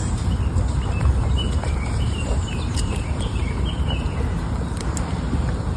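A run of faint, short, high chirping animal calls, about a dozen in a few seconds, over steady low outdoor background noise.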